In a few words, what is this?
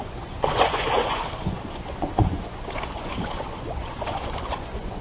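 fish splashing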